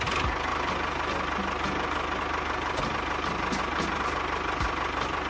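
Tractor engine running steadily with a fast, even chug.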